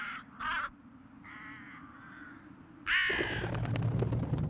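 Crows cawing: four harsh caws, the last and loudest about three seconds in. With that last caw a low rumble sets in, scattered with crackling clicks.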